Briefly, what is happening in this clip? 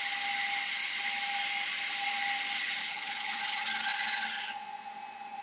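Stone CNC router's spindle motor running with a steady whine while its core drill bit grinds into a stone slab with a loud hiss.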